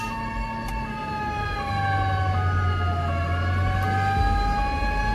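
Fire truck siren heard from inside the cab. It holds a steady wail, slides slowly down in pitch about three seconds in, then climbs back, while a second tone alternates between two pitches above it. A short hiss comes at the very start, and the truck's engine rumbles underneath.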